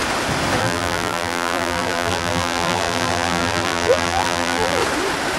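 Steam locomotive 80079, a BR Standard Class 4 2-6-4 tank engine, letting off steam while standing: a steady rushing hiss, with one sharp knock about four seconds in.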